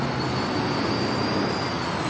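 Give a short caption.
Vehicle engines and road noise from an ambulance and other vehicles pulling up.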